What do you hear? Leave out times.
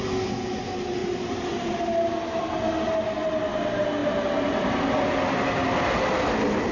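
Meitetsu 2200-series electric express train passing through a station at speed without stopping. Its drive whine slowly falls in pitch as it nears.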